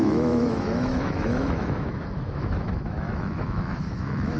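Dirt bike engine racing on a motocross track, heard from on board the rider's own bike; its pitch rises and falls with the throttle in the first couple of seconds and again near the end.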